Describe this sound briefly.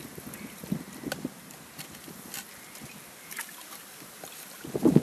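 Hands scooping and squelching in wet mud and shallow water, with scattered short clicks and rustles.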